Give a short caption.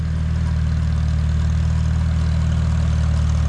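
Farmall tractor engine running steadily while pulling a plow.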